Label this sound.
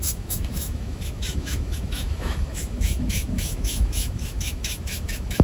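paintbrush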